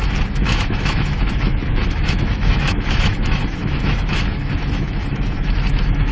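A vehicle driving through deep snow, heard from inside the cabin: a steady low engine and road rumble, with an irregular crunching hiss from the tyres in the snow.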